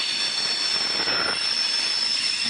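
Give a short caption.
Dhumketu Express passenger coaches rolling slowly past as the train pulls into the station, with a steady high-pitched squeal.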